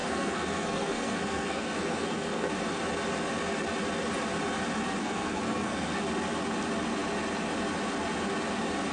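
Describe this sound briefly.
Homemade venturi propane-butane burner running with a steady gas-flame roar.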